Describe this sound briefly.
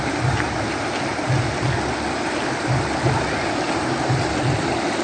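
Steady rush of flowing river water.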